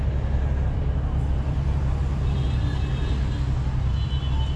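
Road traffic: a steady, heavy low rumble of vehicles, with faint voices in the background.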